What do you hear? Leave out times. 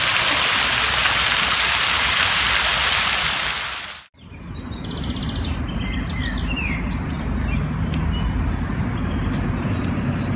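Water from a tiered park fountain and its jets splashing steadily.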